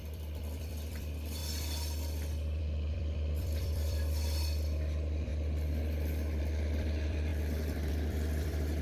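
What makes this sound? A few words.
train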